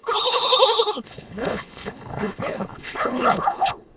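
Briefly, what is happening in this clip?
A run of animal calls. First come high chirps.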